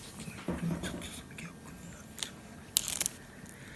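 Soft clicks and rustles of something small being handled at a table, with a brief low murmur about a second in.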